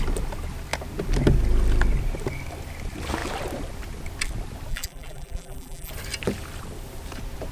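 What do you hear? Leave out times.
Scattered small clicks and knocks of a spinning reel and tackle on a bass boat's deck, over a faint steady hum.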